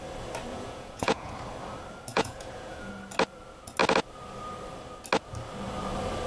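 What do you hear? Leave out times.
Computer mouse clicking: about a dozen sharp, separate clicks at irregular intervals, several of them quick double-clicks, as notes are entered one at a time in a MIDI note editor.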